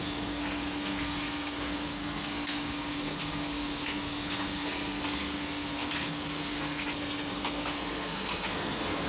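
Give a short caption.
Industrial conveyor washer and dryer line running: a steady hiss of blowing air and spray.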